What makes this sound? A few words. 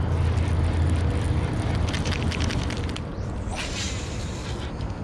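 fishing reel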